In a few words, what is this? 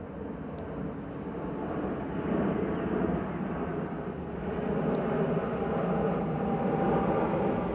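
passing vehicle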